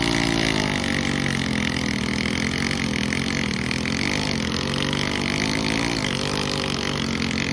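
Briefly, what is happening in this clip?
Two modified Hero Splendor and Hero HF Deluxe single-cylinder motorcycle engines revving hard again and again under load, rising and falling in pitch as the bikes strain against each other on a tow rope with their rear wheels spinning in loose dirt.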